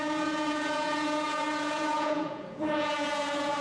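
Limited express train's air horn sounded twice at full volume, very loud: one long steady blast of a single pitch, a half-second break, then a second blast.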